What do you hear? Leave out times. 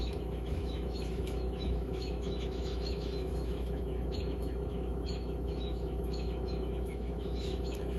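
Many short, sharp alarm calls from common grackles and American robins mobbing a red-shouldered hawk, repeated throughout. A steady low hum runs underneath.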